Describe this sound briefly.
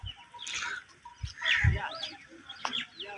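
Birds chirping in short rising and falling calls, with a chicken clucking.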